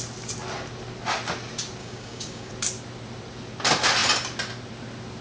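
Pickling cucumbers being handled and pushed into a glass mason jar: a series of short scrapes, rustles and light knocks, the loudest and longest about four seconds in.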